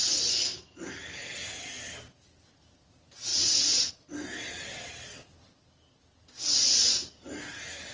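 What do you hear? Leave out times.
A man's forceful breathing paced to a repeated yoga stretch.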